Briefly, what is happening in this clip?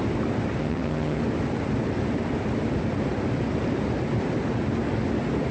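River rapids rushing over rocks in a steady, even roar of white water.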